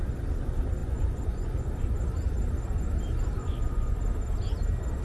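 Outdoor ambience on an open hilltop: wind buffeting the microphone as an uneven low rumble, with faint insects trilling steadily and a few short, faint chirps.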